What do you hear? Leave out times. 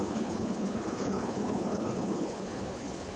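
Heavy construction machinery running steadily on an earthwork site, with the swell of passing motorway traffic a few times.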